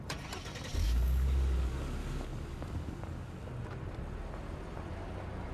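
A car pulls away: a sharp click near the start, then a low engine rumble that is loudest for about a second and settles into steady road noise.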